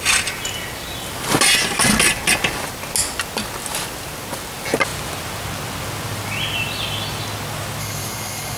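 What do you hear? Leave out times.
Scattered sharp knocks and clicks of wooden poles and hand tools being handled.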